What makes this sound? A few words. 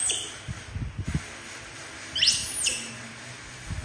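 monkey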